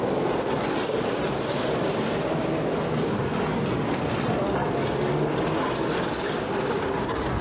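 Hong Kong double-decker tram rolling past close by, its steel wheels running on the street rails with a steady, loud rumble.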